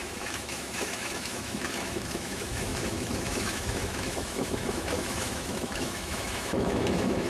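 Skis sliding over packed snow with wind rushing over the microphone, a steady rough noise with a louder burst about six and a half seconds in.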